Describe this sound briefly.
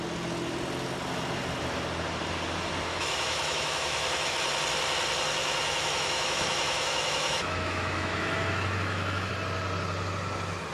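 Idling diesel engines of fire-rescue trucks running steadily.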